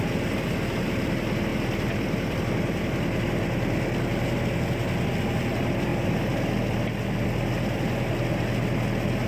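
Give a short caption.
Mahindra Arjun Novo 605 DI-i 4WD tractor engine running steadily under load, driving a rotavator whose blades churn wet paddy-field mud.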